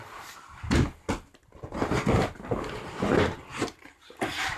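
Cardboard airsoft-gun box being opened: irregular scraping and rustling of cardboard as the lid is worked loose and lifted, with a few knocks.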